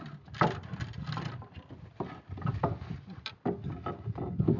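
Small fishing boat's inboard engine running under way, with wind buffeting the microphone and scattered short knocks.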